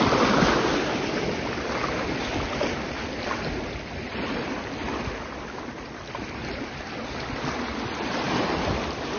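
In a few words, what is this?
waves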